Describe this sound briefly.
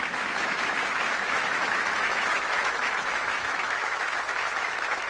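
Audience applauding.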